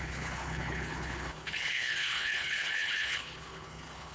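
A steady low machine hum that cuts off abruptly about one and a half seconds in, followed by a power tool whirring and cutting metal in short, abruptly edited bursts.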